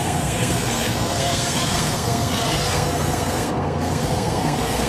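Hand-held grinder's abrasive disc grinding a steel body panel, a steady unbroken grinding noise with a faint steady tone under it. It is cleaning the old finish and the plasma-cut edge off a fabricated repair piece.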